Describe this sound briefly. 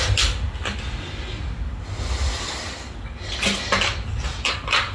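A person breathing hard between burpees, with short puffs of breath and shuffling steps over a low steady rumble.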